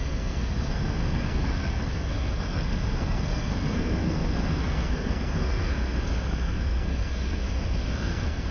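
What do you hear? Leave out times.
A freight train's cars rolling steadily past on steel rails at close range: a continuous loud rumble of wheels on track.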